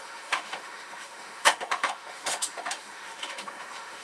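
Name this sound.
toilet cover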